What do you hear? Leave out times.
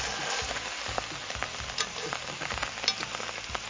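Beef neck searing in hot oil in a cast-iron Dutch oven.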